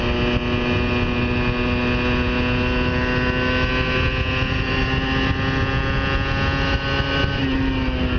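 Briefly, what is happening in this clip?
Aprilia RS 50's 50 cc two-stroke single running at steady high revs on the road, over a constant wind rush. Its pitch sags slowly and jumps or dips briefly a few times as the throttle and gears change.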